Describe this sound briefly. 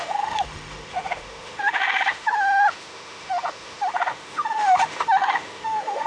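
Farmyard poultry calling: a run of short clucking calls throughout.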